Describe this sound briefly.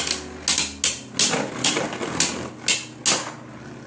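Two Beyblade Burst spinning tops whirring and clashing in a plastic stadium.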